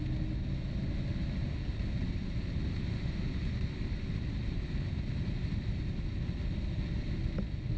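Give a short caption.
Steady wind rush and road noise from a moving vehicle, recorded by an action camera on the move.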